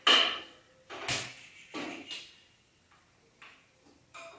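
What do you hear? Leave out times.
Steel cooking pots and a wok clanking on a gas stove as they are handled and set down.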